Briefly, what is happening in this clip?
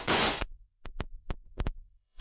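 Mallet blows on a leather belt-end punch, driving it through leather to round off a strap end.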